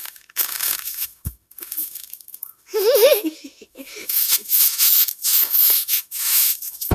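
Thin clear plastic bag crinkling and rustling in spells as a cat with its head stuck inside it moves and a hand handles the bag. A short wavering voice-like sound comes about three seconds in, and a loud low rumble near the end.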